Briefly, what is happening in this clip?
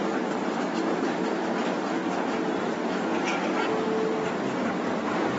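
Marker pen writing on a paper sheet: faint scratching of the tip in short strokes as words are written.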